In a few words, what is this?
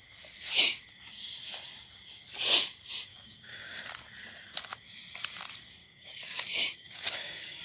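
footsteps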